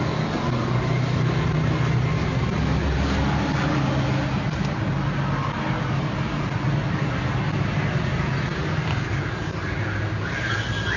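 Steady road traffic noise with vehicle engines running, and a brief high tone near the end.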